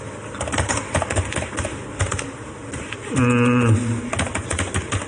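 Typing on a computer keyboard: a run of irregular key clicks as a short terminal command is entered. A man makes one brief voiced sound about three and a half seconds in.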